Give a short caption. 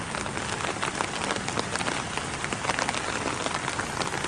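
Steady rain falling, a dense patter of many small drops.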